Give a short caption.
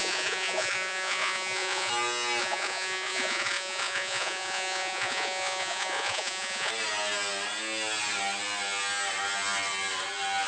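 Electric angle grinder with a cut-off wheel cutting through rusty car-fender sheet steel.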